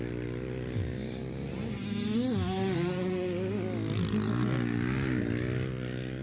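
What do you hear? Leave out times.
Two motocross dirt bikes riding past, engines revving and easing off, their pitch rising and falling with each throttle change and overlapping.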